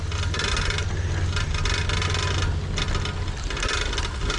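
Trek FX2 hybrid bicycle being ridden on a trail: rapid mechanical clicking and rattling from the bike over a steady low rumble.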